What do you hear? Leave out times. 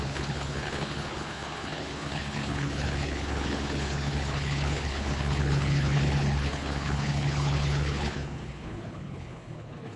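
Tractor diesel engines running hard as a Swaraj 855 and an Arjun 555 pull against each other, with crowd voices behind.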